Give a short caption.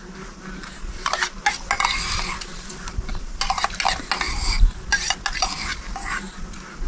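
An eating utensil scraping and clinking on a plate held in the hand while a man eats.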